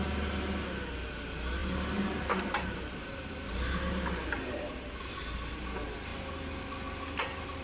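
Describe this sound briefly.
LPG forklift engine running.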